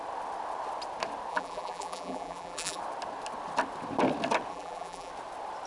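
Throwing knives being pulled out of a wooden plank target: a few sharp clicks and knocks of steel blades against wood and against each other, the loudest about four seconds in, over a steady background hiss.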